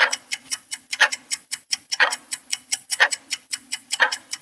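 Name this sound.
timer ticking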